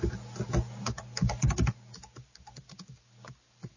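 Typing on a computer keyboard: a quick run of keystrokes, louder and denser over the first two seconds, then lighter and more spaced out.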